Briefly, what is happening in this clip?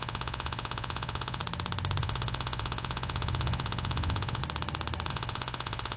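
KTM 1190 Adventure stick ignition coil on a test jig, firing its spark plug over and over: a steady, rapid ticking buzz of sparks.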